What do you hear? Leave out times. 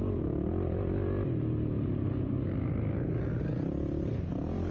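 Competition vehicle's engine running hard, its pitch repeatedly rising and falling as it revs and eases off.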